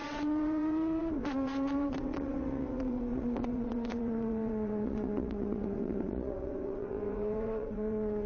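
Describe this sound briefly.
Kawasaki Z900's inline-four with an Arrow full-system exhaust under way, rising in pitch under throttle and dropping back again a dozen or so times as the rider accelerates and shifts or rolls off.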